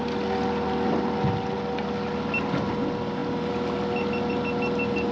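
Honda outboard motor running steadily with a level hum, under the wash of wind and water. A single short high beep, then a quick row of about seven short high beeps near the end.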